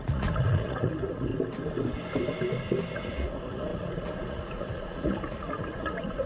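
Underwater gurgling of a scuba diver's exhaled bubbles, with a short hiss about one and a half seconds in. The gurgling surges near the start and again near the end.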